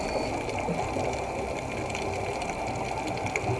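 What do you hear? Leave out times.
Underwater sound: a steady mechanical whirring with several held tones that drop out and come back, over a hiss of air bubbles from scuba divers' exhaled breath.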